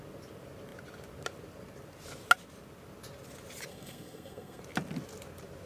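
Plastic battery packs for a heated vest handled on a table: a few short clicks and knocks, the sharpest one near the middle and a couple of duller knocks toward the end, over a steady low hum.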